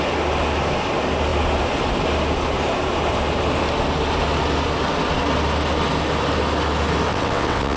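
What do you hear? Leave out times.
Motor yacht under way: a steady low engine drone under the rush of water from its bow wake, with wind noise on the microphone.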